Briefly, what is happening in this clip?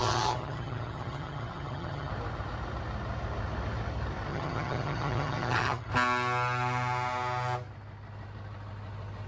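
Scania V8 truck engines running with a steady low rumble as the trucks pull slowly past. Over it, truck horn blasts.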